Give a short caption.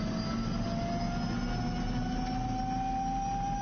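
Helicopter engine and rotor noise heard from inside the cabin, sped up to double speed.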